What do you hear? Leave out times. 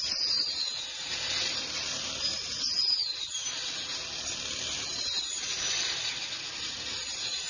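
Petrol brush cutter cutting ripe rice stalks, its small engine running continuously with a high whine that rises and falls again and again as the throttle is worked.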